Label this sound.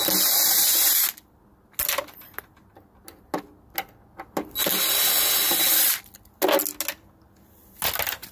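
cordless driver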